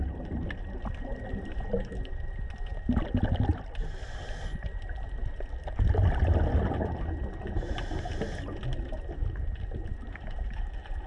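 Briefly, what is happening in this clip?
Sea water heard from underwater: a steady wash of water noise.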